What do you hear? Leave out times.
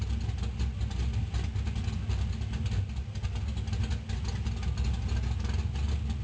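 V8 engine of a late-1970s Pontiac Firebird Trans Am idling with a steady low exhaust rumble as the car creeps slowly past.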